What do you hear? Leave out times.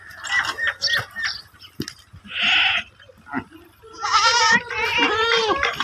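Goats feeding at metal bowls, with scattered clicks and crunches as they eat.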